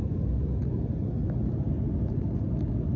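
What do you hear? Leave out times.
Steady low rumble of cabin noise inside an Embraer 190 airliner climbing after takeoff. It is the sound of its twin GE CF34-10E turbofan engines and the airflow past the fuselage, heard from a window seat.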